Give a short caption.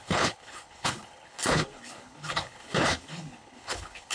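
Long thin wooden rolling pin working thin flatbread dough on a cloth-covered floor.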